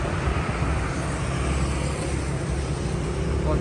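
Steady low vehicle rumble with outdoor street noise.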